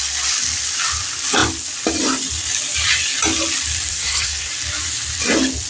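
Metal spatula scraping and stirring grated boiled potato into spiced cauliflower in a metal kadai, in irregular strokes about every half second to a second.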